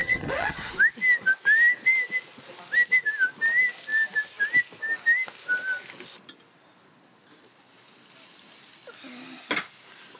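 A person whistling a tune in short, quick notes that stop about five and a half seconds in. After that there is only quieter background, with one sharp knock near the end.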